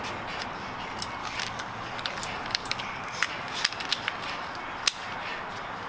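Scattered light metallic clicks and clinks as a timing chain and its guides are worked onto the cam sprockets of a Subaru FA20 boxer engine, over a steady background hiss. The clicks come thickest around the middle, with one sharper click near the end.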